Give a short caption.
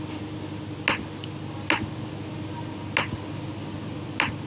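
Seven sharp, separate clicks of a computer mouse button at an uneven pace, each placing an anchor point while a shape is drawn with Illustrator's curvature tool.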